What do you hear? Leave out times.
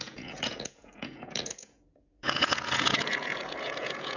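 Glass marbles rolling and clattering down wavy wooden track grooves and whirling through a plastic spiral funnel, as a dense rattle that cuts off abruptly several times.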